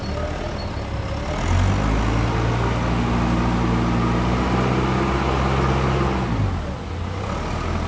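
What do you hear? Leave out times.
Cat forklift with a paper-roll clamp, its engine running and revving up and down several times as it manoeuvres.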